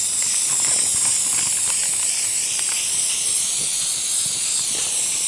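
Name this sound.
spray can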